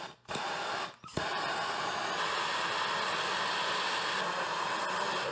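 MAPP gas hand torch lit with a few sharp clicks, then burning with a steady hiss from about one and a half seconds in as its flame heats the steel axle tube.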